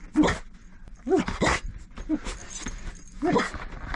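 A black-and-white collie-type dog vocalising in about four short, separate calls of rising and falling pitch, somewhere between yips and whines.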